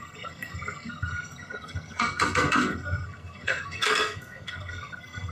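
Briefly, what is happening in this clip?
A spoon knocking and scraping against a non-stick frying pan while a cream sauce is stirred.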